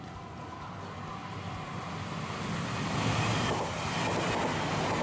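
A Meitetsu 5000-series electric train approaching and passing close by. Its running noise builds for about three seconds, then stays loud as the cars go past.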